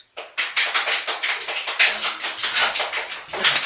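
A few people clapping their hands, quick irregular claps starting about half a second in, with a short voice sound near the end.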